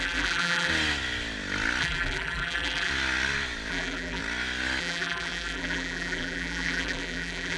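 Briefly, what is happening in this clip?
Enduro motorcycle engine heard from the rider's helmet, revving up and down over and over as the throttle is worked on a climb.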